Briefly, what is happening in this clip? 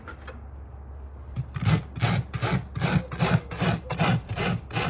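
Farrier's rasp filing a horse's hoof wall in repeated rasping strokes as the hoof is finished off around a newly nailed-on shoe.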